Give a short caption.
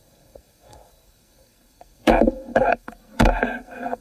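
Underwater handling noise from a diver working a speared asp and its stringer next to the camera.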